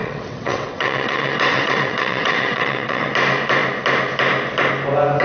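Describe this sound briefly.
Chef's knife slicing a carrot on a wooden cutting board.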